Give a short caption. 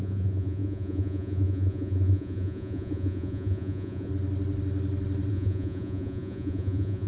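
2020 Dodge Challenger 392's 6.4-litre HEMI V8 idling steadily through its factory exhaust, a deep, even burble.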